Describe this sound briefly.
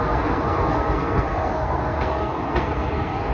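Passenger train running away along the track, a steady rumble of locomotive and coaches that fades gradually as it recedes.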